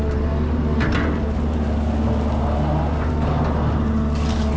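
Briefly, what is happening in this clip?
Caterpillar 320GC excavator's diesel engine running steadily under hydraulic load as it digs and swings.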